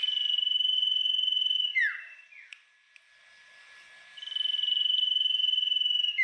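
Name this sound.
songbird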